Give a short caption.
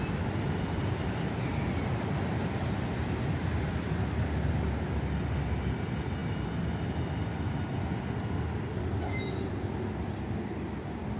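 A new low-floor city tram approaching on its rails and drawing up close, over steady road traffic noise.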